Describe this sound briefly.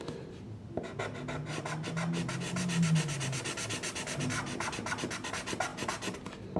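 A drawing tool scratching on paper in rapid back-and-forth strokes while colouring in an area.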